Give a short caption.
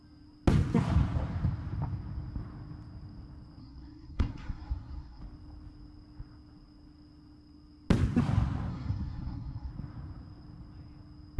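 Fireworks shells bursting in the air.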